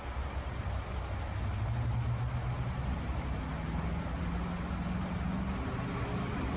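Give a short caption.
Distant diesel freight locomotive approaching.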